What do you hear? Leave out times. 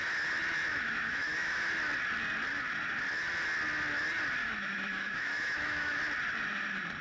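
Sprint 1600 autocross buggy's engine heard on board, under racing load.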